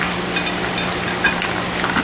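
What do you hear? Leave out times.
Cat eating dry kibble from a stainless steel bowl: faint, irregular crunching and small clicks.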